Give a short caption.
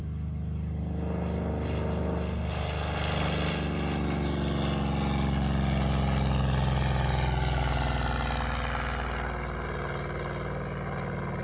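Grumman F6F Hellcat's Pratt & Whitney R-2800 radial engine running at low power close by as the fighter taxis, with propeller noise.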